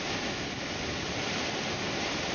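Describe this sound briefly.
Niagara River rapids above the American Falls rushing: a steady, unbroken wash of whitewater noise.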